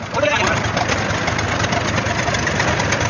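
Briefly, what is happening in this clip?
Men's voices talking over a steady low engine-like hum.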